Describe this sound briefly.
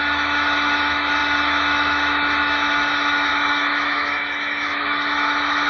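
Hot air gun running.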